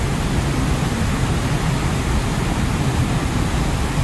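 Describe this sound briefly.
Waterfall in full flow, heard close up from the rock cave behind the falling curtain of water: a steady, unbroken rush.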